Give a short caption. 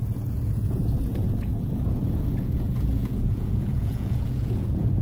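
Steady low rumble of a fishing boat's engine, mixed with wind buffeting the microphone and water churning along the hull.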